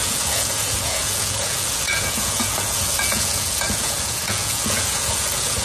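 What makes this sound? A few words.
frying food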